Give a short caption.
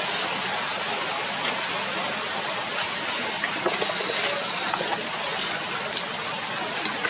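A long-tailed macaque chewing a ripe mango: wet smacking and squelching with scattered sharp clicks as it bites the fruit, over a steady background hiss.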